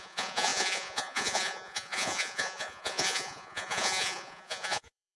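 A metal dog bowl clattering and scraping across brick paving as a small dog shoves it about: a fast, irregular run of clanks that stops abruptly near the end.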